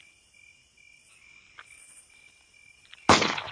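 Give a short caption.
Crickets chirping steadily in a fast even pulse, with a few sharp knocks now and then.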